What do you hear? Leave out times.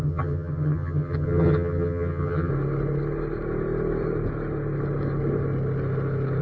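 Engine of a small off-road vehicle running as it pulls away and drives along a rough gravel dirt track.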